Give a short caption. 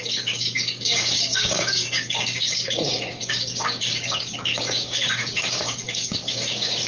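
Hot frying grease crackling and spitting steadily, with a few sharper pops, the sign that the oil is hot enough to take the fish.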